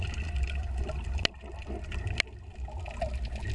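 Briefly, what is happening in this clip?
Underwater rushing and gurgling of water around the camera, with scattered clicks and knocks, as a spearfisher hauls in a speared amberjack.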